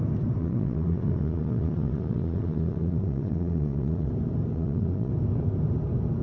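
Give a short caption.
Steady low rumble of an Airbus A350-900's cabin in cruise, engine and airflow noise heard from inside.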